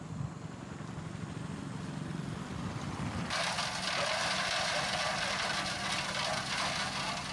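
Dump truck's diesel engine running with a low rumble. About three and a half seconds in, a louder, continuous crackle of crushed gravel pouring from the tipped bed takes over, many small stones rattling together.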